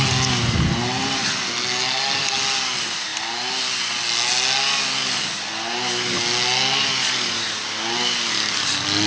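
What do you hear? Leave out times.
Petrol engine of a grass-cutting machine revving up and down over and over.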